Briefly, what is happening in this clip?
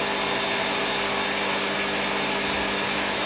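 Powerful blender motor running steadily at full speed with a constant hum, blending sunflower seeds with lemon, salt and pepper into a creamy spread.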